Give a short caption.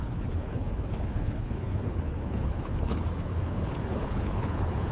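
City street traffic: a steady low rumble of cars passing through an intersection.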